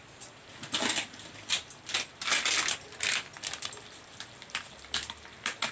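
Scattered sharp clicks and light taps at irregular intervals, with a denser run of them about halfway through.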